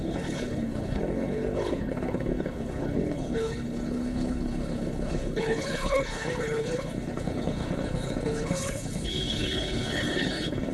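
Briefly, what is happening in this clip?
Single-cylinder two-stroke engine of a Yamaha RX135 motorcycle running in slow traffic, with other vehicles' horns honking around it.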